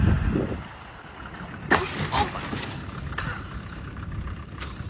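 Land Rover Defender engine running as it drives past, loudest in the first second, then fading to a lower steady sound. A few sharp knocks or cracks come about two seconds in and again a little later.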